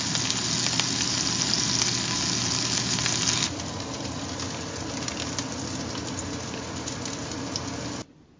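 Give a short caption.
Salmon fillet frying in oil in a pan with onion slices, mushrooms and garlic cloves: a steady sizzle.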